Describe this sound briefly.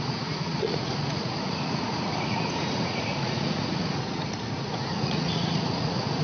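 Steady high-pitched drone of a forest insect chorus.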